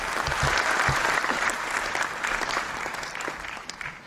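Audience applauding, a dense patter of handclaps that is fullest about a second in and dies away toward the end.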